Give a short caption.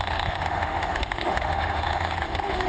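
Performance boat's engine running at steady low cruising speed, its pitch wavering slightly up and down.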